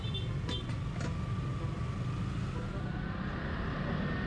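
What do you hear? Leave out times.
Wind buffeting the microphone over the Yamaha R15's single-cylinder engine while riding on the road.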